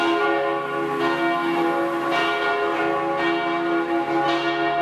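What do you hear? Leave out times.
Church bells of St. Trinitatis ringing together in a continuous peal, their strokes overlapping in a steady, even rhythm over the lingering hum of their tones.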